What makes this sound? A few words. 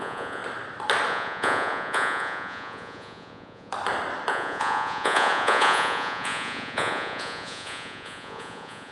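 table tennis ball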